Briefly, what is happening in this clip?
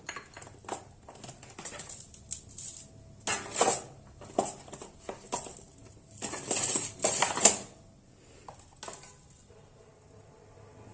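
Metal kitchen utensils clinking and clattering in irregular knocks.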